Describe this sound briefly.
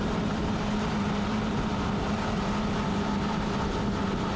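A vehicle on the road at a steady speed: an engine hum that holds one pitch over a constant rush of tyre and wind noise.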